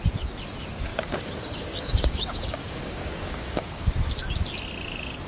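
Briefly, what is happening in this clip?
Wild birds chirping and whistling in short calls.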